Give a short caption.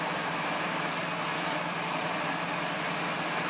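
Light aircraft's piston engine and propeller running in flight, heard from inside the cockpit as a steady drone with air noise, holding an even pitch throughout.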